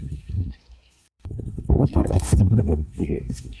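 Wind buffeting the phone's microphone in a loud, uneven low rumble, broken by a brief drop to silence about a second in.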